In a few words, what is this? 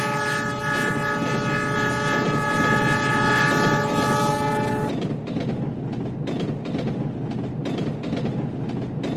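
train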